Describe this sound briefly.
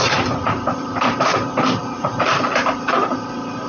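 Scattered light clicks and knocks of a screwdriver and small metal parts while the screws holding the throttle position sensor on a Honda Click throttle body are undone, over a steady hum.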